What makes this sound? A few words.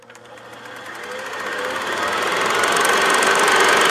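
film projector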